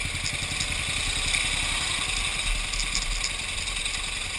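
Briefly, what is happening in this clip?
Motorcycle engine running steadily at low trail speed.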